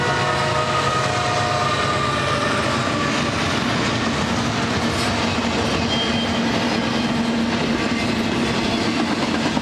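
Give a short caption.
A BNSF double-stack container train led by GE diesel locomotives passing close by. The locomotive's air horn sounds two long blasts and a shorter third, and the horn's pitch falls as the locomotives go past. The engines and the steady rumble and clatter of the wheels follow as the container cars roll by.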